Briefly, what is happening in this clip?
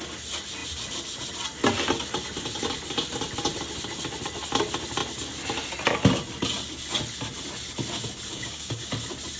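Sponge scrubbing a bare steel wok in a stainless steel sink to take off rust, with the wok knocking against the sink several times.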